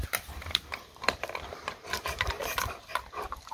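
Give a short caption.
A dog chewing a long, hard chew treat, its teeth making irregular crunching clicks and gnawing sounds, with a couple of duller knocks.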